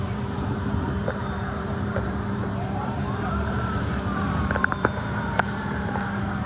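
Road and engine noise from moving vehicles, with a steady hum that cuts off about a second before the end. A faint siren wail rises briefly and then falls slowly through the middle, and a few sharp clicks come about four and a half seconds in.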